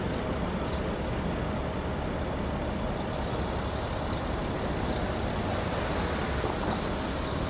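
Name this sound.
truck engine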